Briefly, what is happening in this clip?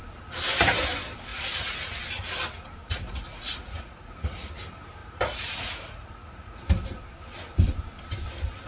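Plywood pieces being handled on a workbench topped with closed-cell foam.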